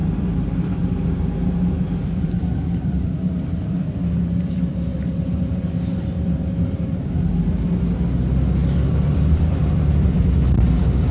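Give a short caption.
Wright Eclipse single-deck bus on the move, heard from inside the passenger saloon: a steady engine and drivetrain rumble, with fainter whining tones that rise and fall as the bus picks up and eases off speed.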